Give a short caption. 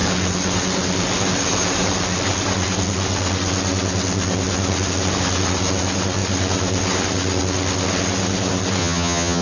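Ultrasonic bath running with bottles of slurry immersed in it: a steady hum made of evenly spaced low tones.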